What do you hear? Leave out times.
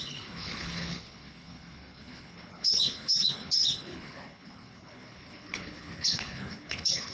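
Caged crimson sunbird (sepah raja) calling.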